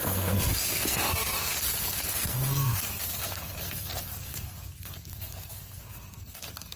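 Dry leaf litter and grass rustling and crackling as hands dig white egg-stage wild mushrooms out of the forest floor, with a few sharp crackles in the first half. The sound grows fainter toward the end.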